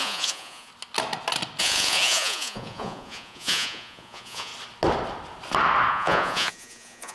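Pneumatic impact wrench spinning lug nuts off a wheel in several short bursts, with metallic clinks between them.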